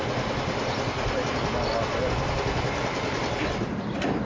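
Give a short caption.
Motor vehicle engines running with indistinct voices.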